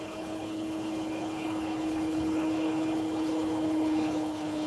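Engine of an ESM Beaver RC scale model airplane in flight, running at a steady pitch at what the flyers call full throttle. It grows louder as the plane comes closer.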